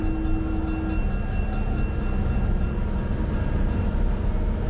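Vintage rail motor car running along the track, heard from inside the cab: a loud, steady low rumble of motor and wheels. A steady whine stops about a second in.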